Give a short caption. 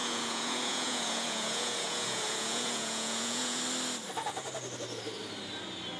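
Super Pro pulling tractor engine revving at the line.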